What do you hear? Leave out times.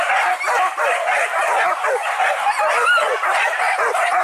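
Pack of hunting dogs barking and yelping without a break, many short overlapping calls at once.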